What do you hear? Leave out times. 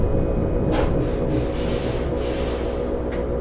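Inside a 105 series electric train coming to a stop: the running rumble dies away.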